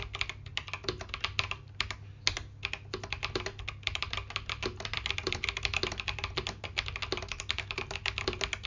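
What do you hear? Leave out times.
Steady, fast typing on a mechanical keyboard fitted with stock Neapolitan Ice Cream switches and GMK doubleshot keycaps in a Rama Kara case: a continuous run of quick keystroke clacks.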